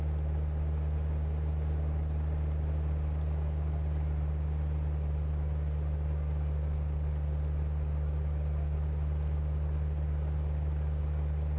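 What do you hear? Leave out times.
Boat engine running steadily at cruising speed, a loud unchanging low drone, with water rushing and splashing along the hull.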